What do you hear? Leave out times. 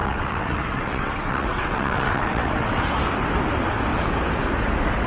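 Street traffic, with one car passing close by.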